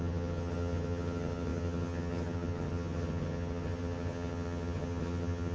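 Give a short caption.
Diesel engine of an SK200 hydraulic excavator running steadily, heard from inside the cab, with a steady whine over the low hum as the upper structure swings with a loaded bucket.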